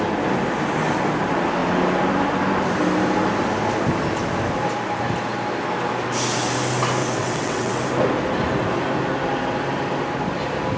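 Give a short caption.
Toyohashi Railway Mo3200-class streetcar pulling away from a stop and running off through a curve, a steady rumble of motors and wheels on rail with a low hum.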